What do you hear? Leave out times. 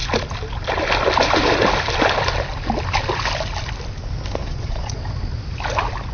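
Irregular splashing at the water's surface as a small hooked carp is pulled in on a bottom line. Several short splashes come first.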